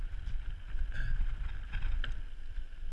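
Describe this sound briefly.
Wind buffeting the microphone of a camera on a mountain bike descending a dirt singletrack, over a steady low rumble of knobby tyres and frequent knocks and rattles as the bike bounces over the trail.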